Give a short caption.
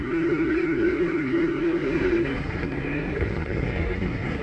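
Suzuki GSX-R600 K6 sport bike's inline-four engine running hard at high revs, with steady wind rush.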